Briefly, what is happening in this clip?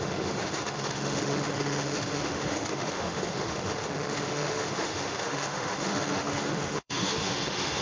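Bentley 8 Litre's straight-six engine running under way: a steady low drone under a loud, even rush of noise.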